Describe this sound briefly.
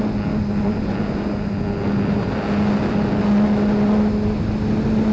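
RC foam model plane's motor and propeller running steadily in flight, heard from on board, a steady drone over rushing air.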